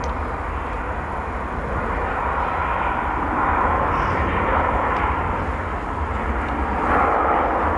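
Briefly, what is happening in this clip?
Jet airliner engines running on the runway, a steady jet noise throughout.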